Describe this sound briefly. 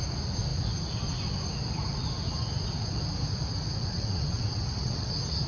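Steady chorus of insects, a continuous high-pitched trilling drone, with a few faint short chirps over it.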